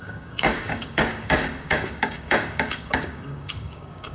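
A run of about eight sharp knocks or taps on a hard surface, close to the microphone, roughly three a second, starting about half a second in and stopping a little after three seconds.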